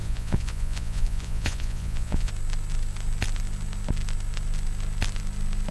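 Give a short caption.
Stylus riding the run-out groove of a vinyl LP spinning at 33⅓ rpm.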